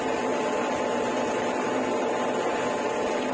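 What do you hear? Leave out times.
A steady hum with a faint hiss underneath, unchanging throughout, with no knocks or bubbling pops standing out.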